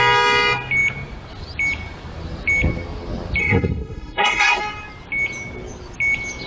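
Car horn held in a long blast that stops under a second in, then a different horn gives two short toots about four and a half seconds in, over street traffic rumble.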